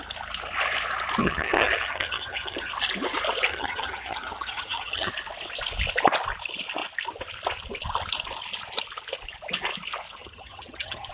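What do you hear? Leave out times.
A dense crowd of farmed pond fish thrashing at the water's surface in a feeding rush: a continuous patter of small splashes with a few louder slaps.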